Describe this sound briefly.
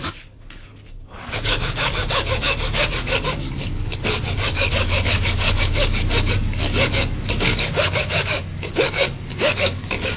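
Teak wood being hand-sawn in rasping back-and-forth strokes, with short pauses.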